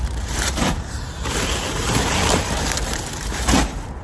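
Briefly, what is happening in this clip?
Plastic poly-mailer packages tossed one after another into a mail bin, crinkling and landing with soft thuds.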